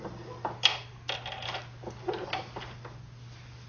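Light metallic clinks and taps of small steel bolts knocking against each other and against a bench vise as they are set between its jaws, a handful of separate clicks.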